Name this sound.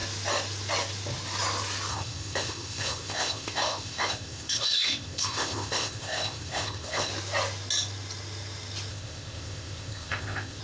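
stirring spatula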